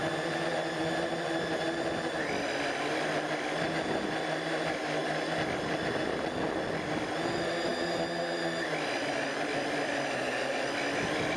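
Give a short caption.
Drone's electric motors and propellers buzzing steadily in flight, recorded from the drone's own onboard camera, with several tones whose pitch wavers slightly.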